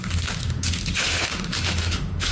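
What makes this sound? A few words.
plastic wrapper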